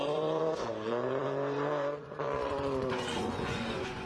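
A motor vehicle's engine revving hard, its pitch climbing and then holding high, with a brief drop about two seconds in.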